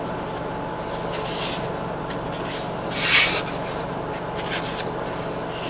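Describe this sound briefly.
Pages of an Ogmai stone-paper sketchbook rustling as cotton-gloved hands turn and smooth them: scattered soft swishes and rubs.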